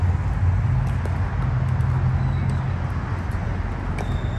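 Pickleball paddles popping against the plastic ball in a rally, two sharp hits about a second in and near the end, over a steady low rumble of city traffic.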